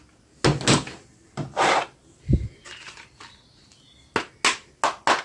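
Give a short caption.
Hard plastic toys handled by hand.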